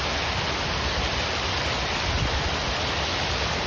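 Steady rushing noise with an uneven low rumble: wind buffeting the microphone outdoors.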